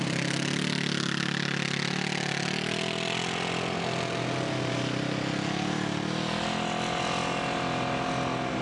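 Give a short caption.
Off-road vehicle engine running on a trail, its pitch rising and falling as the throttle opens and closes.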